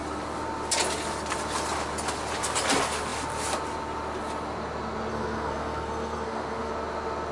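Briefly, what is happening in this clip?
Tigercat 1075B forwarder's diesel engine and hydraulics running, heard inside the cab, with a hydraulic whine stepping up and down in pitch as the crane works.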